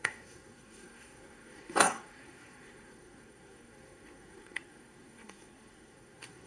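A sharp click, then a louder clack about two seconds in, followed by scattered light ticks of a small metal spatula digging pressed eyeshadow out of its compact.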